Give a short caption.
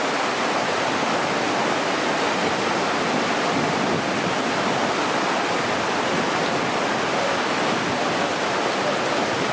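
Heavy rain falling steadily, a dense, even hiss of downpour with water splashing and running off roofs and the train.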